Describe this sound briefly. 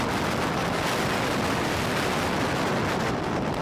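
Steady wind rush over the microphone of a motorcycle riding at speed, mixed with the bike's engine and tyre noise on the road.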